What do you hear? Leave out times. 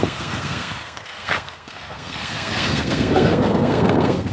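Wind rushing and buffeting over the microphone of a skier's body-worn camera during a fast downhill run, mixed with the hiss of skis sliding on snow.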